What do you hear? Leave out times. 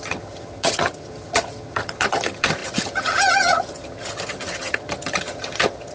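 Groceries being handled in an open fridge's door shelves.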